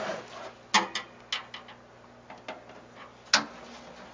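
Handling noise from a Behmor 1600 home coffee roaster being turned around on a wooden tabletop: a brief rubbing scrape, then a string of sharp clicks and knocks from its housing, the loudest about three and a half seconds in.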